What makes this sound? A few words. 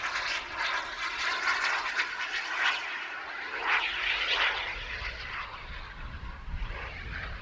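model jet turbine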